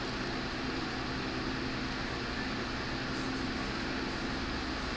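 A steady whir and hiss of a running cooling fan, with a low hum held on one tone throughout.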